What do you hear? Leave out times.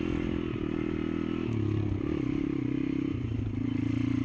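Welsh Pit Bike's small single-cylinder engine running steadily as the bike is ridden along a rough dirt trail, with clattering from the bike over the bumpy ground.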